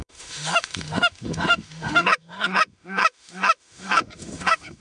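A loud, rapid series of Canada goose honks, about three a second, starting a moment in.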